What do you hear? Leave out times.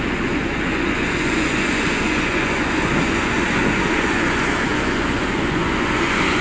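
Steady rushing background noise with a low hum, swelling gently a few times and never breaking.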